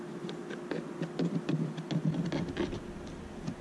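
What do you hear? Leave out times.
Dashcam power cable being pressed into plastic car trim by hand and with a thin plastic tuck stick.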